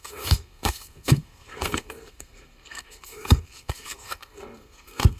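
Cardboard baseball cards being thumbed off a handheld stack one at a time: about seven short, sharp snaps and slides of card stock at uneven intervals, with faint rubbing between them.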